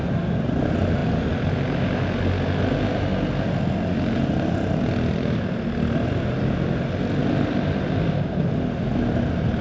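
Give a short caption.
Several dirt-track racing karts with single-cylinder four-stroke clone engines running at race speed, making a steady, overlapping buzz as the pack laps the track.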